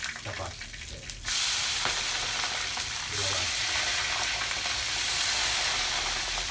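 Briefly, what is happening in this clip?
Chicharon bulaklak (pork mesentery) frying in a pan: a metal spatula clicks and scrapes as the pieces are stirred.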